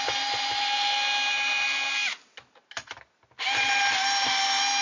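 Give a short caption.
Small clicks and taps of diecast and plastic model-car parts being handled.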